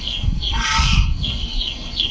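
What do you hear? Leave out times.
Domestic geese honking.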